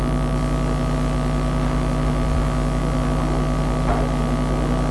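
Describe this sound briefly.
Steady electrical mains hum under quiet classroom room tone.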